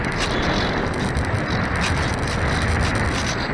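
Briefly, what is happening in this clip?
Steady rush of air over the onboard camera microphone of a radio-controlled glider in flight, an even noisy whoosh without a clear motor tone.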